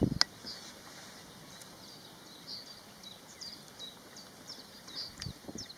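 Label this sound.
bird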